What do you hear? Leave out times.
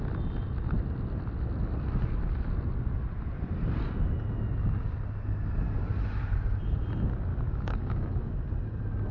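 Steady engine and road rumble heard from inside a moving car.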